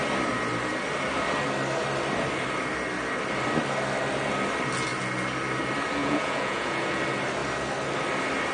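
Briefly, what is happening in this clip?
Upright vacuum cleaner running steadily as it is pushed back and forth over a rug and floor mat, with a few knocks as it bumps along.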